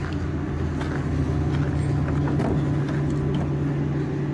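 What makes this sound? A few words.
mechanical hum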